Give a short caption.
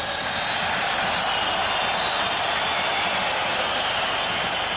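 Football stadium crowd heard through a TV match broadcast.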